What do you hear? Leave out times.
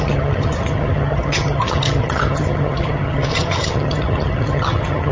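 A Japanese Spitz chewing dry kibble from a bowl, with irregular crisp crunches.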